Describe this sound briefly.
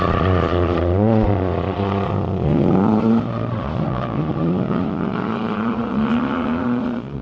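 Cars drifting: engines held at high revs, rising and falling with the throttle, over tyres squealing and skidding. The sound changes abruptly a few times as one car's run gives way to another's.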